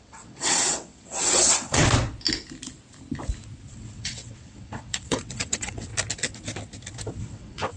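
Two quick sliding swishes, then a single loud thunk as a Dell XPS 9560 laptop is turned over and set down on a wooden table. After it come scattered light clicks and taps of hands handling the opened laptop.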